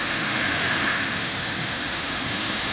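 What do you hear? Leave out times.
Airbus EC135 helicopter running on the ground with its rotor turning: a steady turbine whine over a loud rushing hiss that swells slightly now and then.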